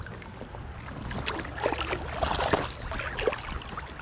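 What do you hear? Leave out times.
Water splashing and sloshing as a hooked rainbow trout is played and brought to the net.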